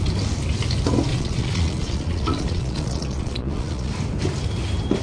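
Dried red chillies, chana dal, coriander seeds and curry leaves frying in oil in a steel pan: a steady sizzle, with a spatula scraping and stirring through them every second or so.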